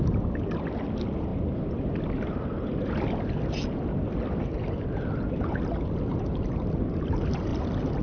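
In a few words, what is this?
surf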